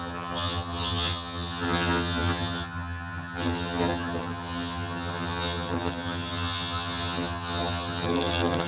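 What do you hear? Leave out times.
Wood lathe running with a steady low motor hum while a hand-held chisel cuts the spinning wood blank, a continuous scraping rasp as shavings come off. The cutting noise drops away briefly a couple of times.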